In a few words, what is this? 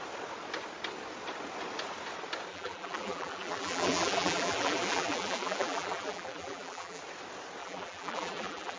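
waves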